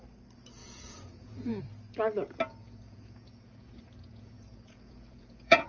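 Eating sounds from a bowl of soup: a short slurp about half a second in, then a hummed "mm" of enjoyment that glides up and down in pitch, and a sharp click near the end.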